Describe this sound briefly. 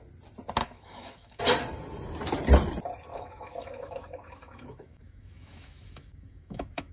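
Kitchen handling sounds.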